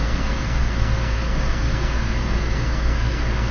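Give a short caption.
Steady low background hum with faint hiss: room tone with no distinct event.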